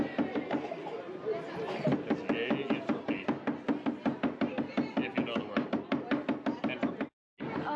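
A steady, rapid knocking, about five even strokes a second, with people talking in the background; the sound cuts out completely for a moment near the end.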